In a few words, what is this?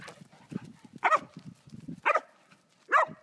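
dog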